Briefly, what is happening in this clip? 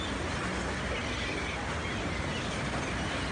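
Steady low drone of a shrimp trawler's diesel engine running, with many short bird chirps and whistles over it.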